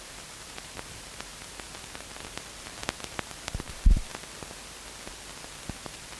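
Steady hiss of a soundless film transfer. Scattered faint clicks run through it, and a single low thump comes a little past the middle.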